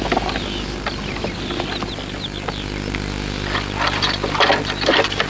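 Rope creaking and hay rustling as a hay load is tied down over its wooden hay pole, in a run of short knocks and rustles from about four seconds in, under a steady low hum and faint birdsong.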